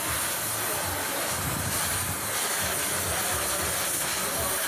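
Gas welding torch flame hissing steadily while aluminium filler rod is melted onto an alloy wheel rim to build up a damaged edge.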